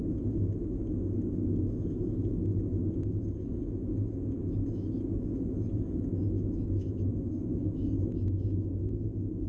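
Steady road noise inside a car cruising at highway speed: tyres and engine making a constant low rumble with a steady hum underneath.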